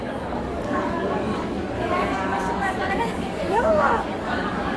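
Crowd chatter: many voices talking over one another in a crowded hall, with one voice calling out louder about three and a half seconds in.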